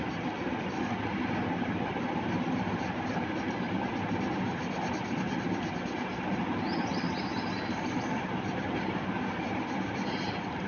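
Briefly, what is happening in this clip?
Felt-tip marker tip rubbing and scratching on paper while a thin band is coloured in, over steady background noise.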